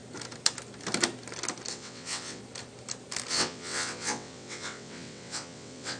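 Plastic Lego bricks clicking and knocking as pieces are pressed back into place, a string of short, irregular clicks.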